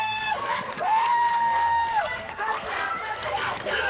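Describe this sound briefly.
Spectators on the sideline yelling and cheering during a youth football play, many voices overlapping.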